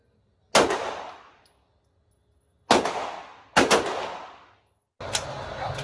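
Three pistol shots from a 9mm Polymer 80 Glock 19 build, echoing in an indoor range: one about half a second in, then two about a second apart near the middle. In the last second there is a steady background hum with a few light clicks.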